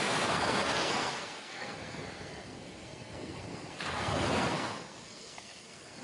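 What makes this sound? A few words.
ocean waves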